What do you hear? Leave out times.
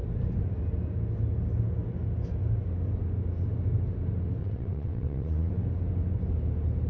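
Steady road and engine noise inside a car's cabin at highway speed, around 90 to 100 km/h: a continuous low rumble with a constant drone.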